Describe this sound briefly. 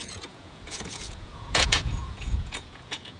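Metal hand tools and parts clinking and knocking in irregular, scattered clicks.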